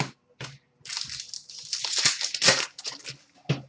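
Trading cards handled by hand: two light taps, then about two seconds of continuous rustling as cards slide against each other, and another tap near the end.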